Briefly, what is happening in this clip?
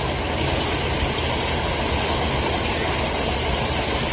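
Steady outdoor rushing noise, heaviest in the low end.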